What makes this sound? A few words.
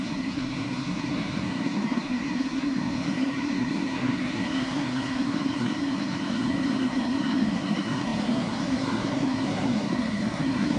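truck engine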